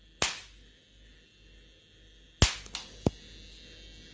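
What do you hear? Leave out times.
High-voltage sparks from the ignition coil of a homemade 12 V electric fence energizer.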